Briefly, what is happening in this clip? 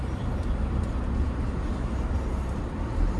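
Car road and engine noise heard from inside the car.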